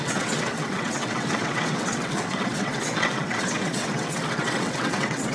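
Overhead line shafting in a machine shop running, its belt-driven pulleys turning with a steady mechanical noise and many light ticks.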